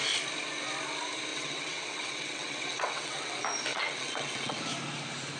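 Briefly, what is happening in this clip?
Bench motor running steadily with a sanding drum on its shaft while the wooden block of a whitewash brush is pressed against it, wood rubbing on the abrasive.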